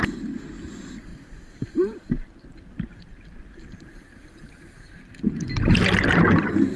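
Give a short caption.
Scuba diver breathing through a regulator underwater.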